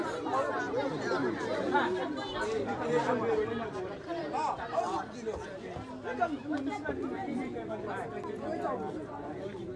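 Several people talking over one another in lively chatter.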